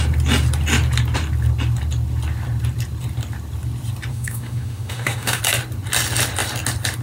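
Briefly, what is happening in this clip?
A person chewing a crunchy fried snack marinated in tonkatsu sauce, with irregular crisp crunches.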